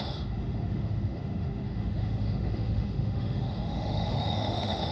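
A man snoring loudly in a sleeper train coach, over the steady rumble of the running train. The snoring swells near the start and again about two-thirds of the way through.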